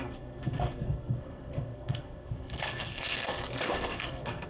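Foil trading-card pack wrappers being torn open and crumpled by hand. Sharp crackles come about a second in and again about two seconds in, then a longer run of crinkling between three and four seconds in.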